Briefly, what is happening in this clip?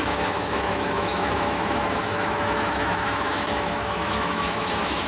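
Handheld shower spraying hot water onto tiled walls and a glass bath screen, rinsing off bathroom cleaner after scrubbing. It is a steady rush of water whose loudness shifts as the spray moves across the surfaces.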